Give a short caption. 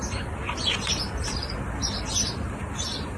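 Birds chirping faintly.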